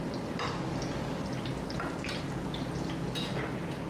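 Gram-flour fafda strips deep-frying in hot oil in a kadhai, a steady sizzle, with a few sharp clicks of a steel slotted spoon against the pan as the strips are turned and lifted out.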